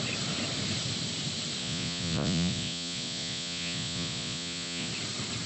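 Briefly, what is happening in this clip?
Steady outdoor hiss.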